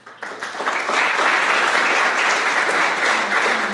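Audience applauding, building up over the first second, holding steady, then starting to die down near the end.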